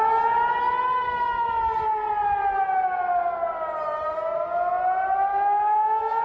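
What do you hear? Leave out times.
Civil-defence air-raid siren wailing.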